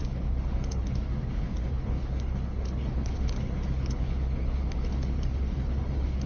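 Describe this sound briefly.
Car cabin road and engine noise while driving: a steady low rumble.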